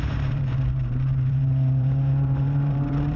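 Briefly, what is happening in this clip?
Sports car engine running hard at speed on a road course. Its pitch climbs in long pulls and drops back several times, with a constant rush of wind and road noise.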